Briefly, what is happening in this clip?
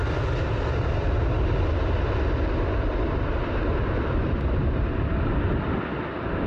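Heavy jet airliner's engines at takeoff power passing close by.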